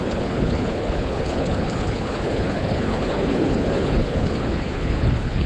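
Steady rain with wind buffeting the microphone: a dense, even noise, heaviest in the low range.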